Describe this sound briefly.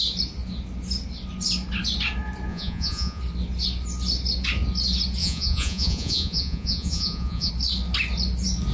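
Eurasian tree sparrows chirping at a seed feeder: many short, high chirps all through, with a few brief harsher rasps.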